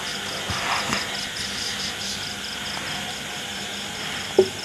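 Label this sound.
whiteboard marker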